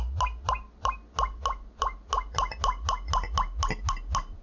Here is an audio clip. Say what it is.
Glug Glug
Pouring a liqueur into a shot glass.
Recorded on a Blue Yeti Microphone through Audacity at 16bit 44000Hz.
Background noise filtered out.
boing, glug, jar, liquid, pour, pouring, water, whiskey